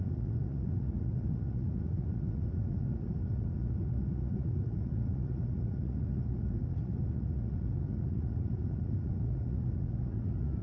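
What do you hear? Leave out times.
Steady cabin roar of an Airbus A220-300 in flight.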